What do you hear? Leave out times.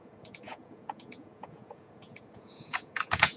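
Computer keyboard typing: scattered, irregular light key clicks.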